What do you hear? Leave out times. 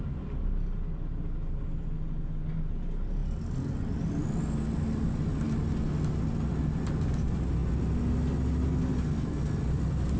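Scania OmniLink CL94UB city bus heard from inside.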